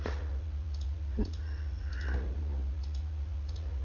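Computer mouse clicking faintly several times at irregular moments, over a steady low hum.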